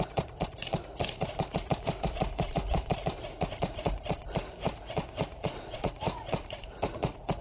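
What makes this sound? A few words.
airsoft gun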